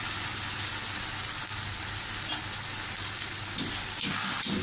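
Onion-filled lachha paratha frying in ghee on a flat tawa, a steady sizzle. Near the end, metal tongs scrape and shift it on the pan.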